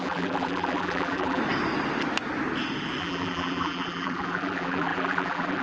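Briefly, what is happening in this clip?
V3A-2S-93 tram and street traffic running past, a steady rushing noise.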